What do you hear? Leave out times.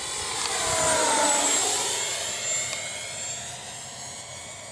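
Freewing Avanti RC jet's 80 mm electric ducted fan whining in flight. The whine fades as the jet flies off.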